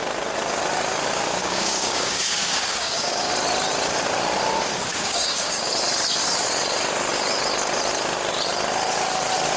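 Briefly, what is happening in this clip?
Rental go-kart engines running hard on board a kart lapping an indoor track, the engine note rising and falling again and again as the karts speed up and slow for the corners, over a steady wash of road and wind noise.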